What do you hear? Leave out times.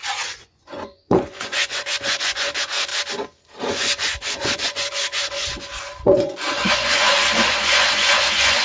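Sandpaper scrubbing rust off an old iron pot by hand in quick back-and-forth strokes, stopping briefly several times.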